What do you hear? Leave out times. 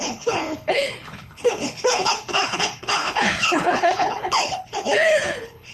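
Infant of about six months laughing with delight: a long run of short giggles and belly laughs.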